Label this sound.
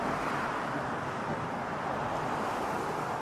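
road traffic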